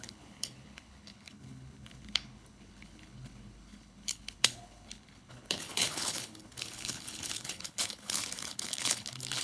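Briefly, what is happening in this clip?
Clear plastic packaging bag being crinkled and torn open by hand. A few scattered clicks and taps come first.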